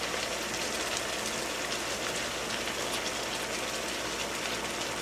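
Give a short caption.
Diced chicken sizzling in a nonstick frying pan, a steady hiss of frying in sweet soy sauce, while a wooden spatula stirs it with scattered scrapes and taps against the pan.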